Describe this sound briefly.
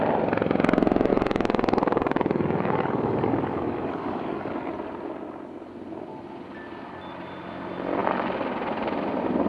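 Apache AH1 attack helicopter flying display manoeuvres, its main rotor and twin turboshaft engines running.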